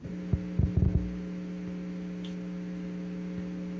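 Steady electrical hum, with a few dull low thumps about a second in.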